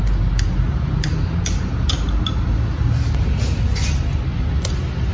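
A straw stirring a milk drink in a tall drinking glass, making light, scattered clinks against the glass, most of them in the first couple of seconds. A steady low hum runs underneath.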